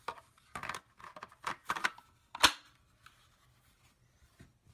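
Hart 20V battery pack being handled and slid into the Hart HPHL66 spotlight: a series of hard plastic clicks and knocks, the loudest a single sharp snap about two and a half seconds in, as the battery latches home.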